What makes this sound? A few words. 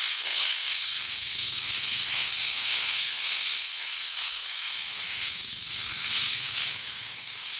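hiss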